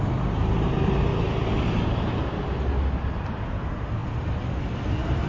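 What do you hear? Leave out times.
Sur Ron electric dirt bike riding through city traffic: steady road and wind noise, with a whine that rises and falls in pitch as the bike speeds up and slows, among passing traffic.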